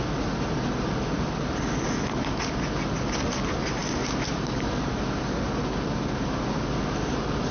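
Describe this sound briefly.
Paintbrush working oil paint on a palette sheet.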